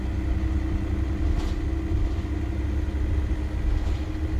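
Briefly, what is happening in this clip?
Dennis Trident double-decker bus under way, heard from the upper deck: a steady low engine drone and road rumble.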